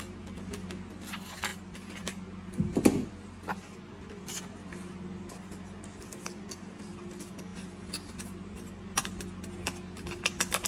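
Scissors snipping at the top of a kraft paper bag, then brown paper rustling and crinkling as folded flaps are handled and peeled open. A louder crumple stands out about two and a half seconds in, and a quick run of small crackles comes near the end.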